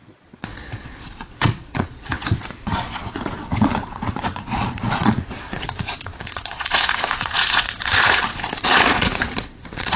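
Trading cards being handled, then a Topps Star Wars Galaxy card pack's wrapper crinkling and tearing open. The crinkling is loudest in the last few seconds.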